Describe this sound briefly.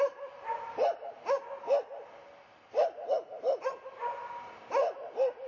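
A dog barking over and over in short bursts of one to three barks, with brief pauses between the bursts.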